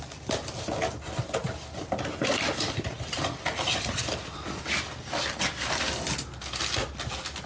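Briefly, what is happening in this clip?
A cardboard trading-card blaster box being torn open and handled by hand: scattered rustles and a few sharp taps.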